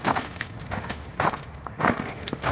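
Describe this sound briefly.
Footsteps on loose gravel: a string of irregular crunching steps.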